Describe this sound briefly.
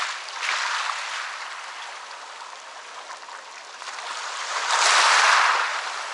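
Ocean waves breaking and washing up a beach.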